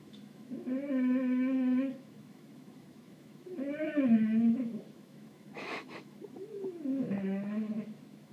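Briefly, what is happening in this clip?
Labrador–Weimaraner mix dog whining in four drawn-out whines, one held on a steady pitch and the others sliding up and down, with a short breathy snuff before the last. He is whining with excitement at birds outside the window.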